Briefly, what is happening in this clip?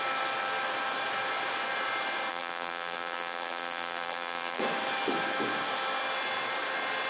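Steady machine hum with a hiss and several faint whining tones, running without change.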